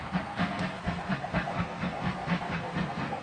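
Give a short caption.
Steam locomotive working hard, its exhaust beating in a quick, even rhythm of chuffs with hissing steam.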